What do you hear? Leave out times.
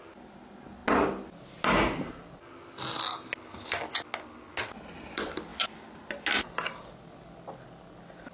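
Metal kitchen utensils and a glass baking dish knocking and tapping on a wooden cutting board.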